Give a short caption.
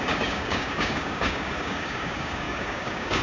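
BR Class 45 'Peak' diesel locomotive 45132.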